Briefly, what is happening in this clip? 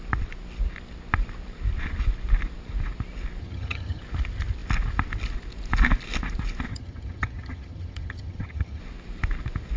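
Footsteps and movement of an angler on a sandy, brushy stream bank: irregular soft knocks, rustles and twig snaps over a low, uneven rumble.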